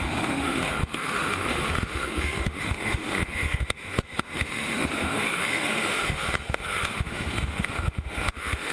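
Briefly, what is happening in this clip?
Dirt bike engine revving hard and accelerating from a motocross start, heard close up from the rider's helmet, with the engines of the surrounding pack of bikes. The engine note climbs and dips over and over.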